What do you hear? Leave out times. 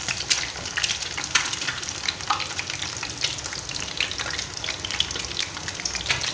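Dumplings deep-frying in hot oil in a small pan: a steady sizzle with constant crackling pops of spattering oil. A few sharper clicks come as metal tongs turn the dumplings against the pan.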